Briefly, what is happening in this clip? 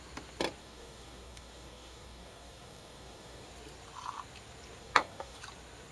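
Short hisses of an aerosol can of PB Blaster penetrating oil sprayed through its straw into the spark plug wells, soaking the threads of stuck two-piece spark plugs. Several sharp clicks come in between.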